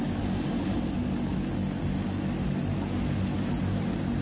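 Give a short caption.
NASA Super Guppy's four Allison T56 (501-D) turboprop engines running as it taxis close by. The propellers make a loud, steady drone under a constant high-pitched turbine whine.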